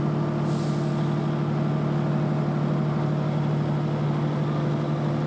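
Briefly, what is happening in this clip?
CC206 diesel-electric locomotive's engine running under power as the train pulls away, a loud, steady low drone.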